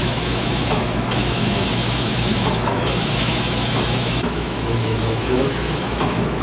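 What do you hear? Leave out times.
Compressed air hissing steadily into a car tyre through an inflator chuck on the valve stem, briefly cutting out a few times. The tyre is being inflated to seat its bead on the rim, and the bead has not yet popped into place.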